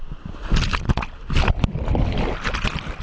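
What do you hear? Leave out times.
Water rushing and splashing against a handheld camera riding down a water-park river channel.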